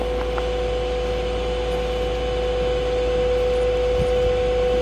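A faint, steady hum: one constant tone with fainter steady tones above and below it over a light hiss, and a few faint clicks right at the start.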